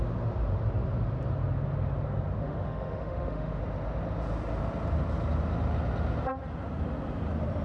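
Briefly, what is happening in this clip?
Heavy truck diesel engines pulling away.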